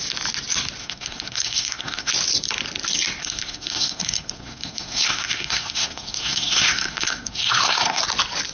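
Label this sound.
masking tape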